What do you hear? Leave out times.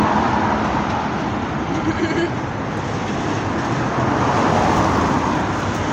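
City street traffic noise: a steady background of vehicles, swelling several times as cars pass.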